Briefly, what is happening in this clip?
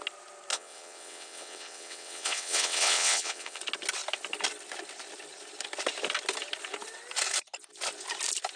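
Crinkly material being handled and rustled in many short, irregular bursts, fairly faint, over a faint steady hum.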